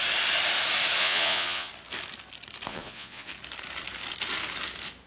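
Granulated white sugar pouring from a plastic bag into a bowl of beaten eggs: a steady hiss that stops about two seconds in, followed by quieter rustling and light clicks.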